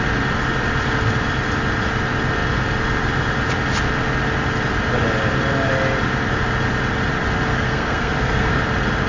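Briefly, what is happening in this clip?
Steady machinery hum in a covered parking garage, several held tones droning together without change.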